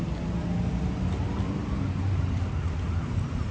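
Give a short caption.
Emergency vehicle siren over heavy road traffic.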